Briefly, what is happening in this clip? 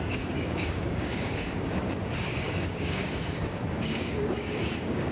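Freight train of autorack cars rolling past close by: a loud, steady rush of wheels on rail.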